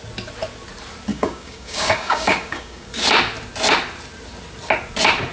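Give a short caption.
Kitchen knife cutting a peeled green apple into small pieces on a wooden chopping board.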